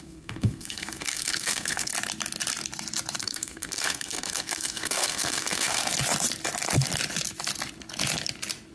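Plastic wrapper of a trading-card cello pack being torn open and crinkled by hand: dense crackling, loudest in the middle, that dies down about eight and a half seconds in.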